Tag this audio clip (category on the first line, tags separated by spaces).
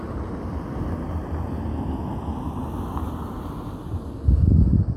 Sound effects > Vehicles
car engine vehicle